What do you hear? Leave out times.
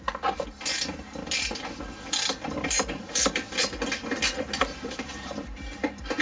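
Irregular clicks and metal clinks as the bolts and the stamped-steel OEM B-pillar floor bar of an Acura RSX are worked loose.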